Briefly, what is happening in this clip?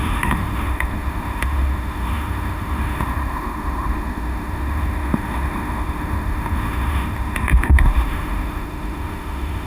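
Steady rush of airflow over the camera's microphone in flight under a tandem paraglider.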